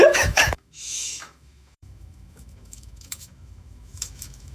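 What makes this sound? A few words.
handling sounds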